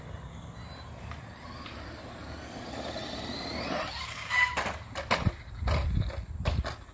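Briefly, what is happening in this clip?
Arrma Outcast electric RC stunt truck running over dirt jumps, its motor whine rising and falling with the throttle.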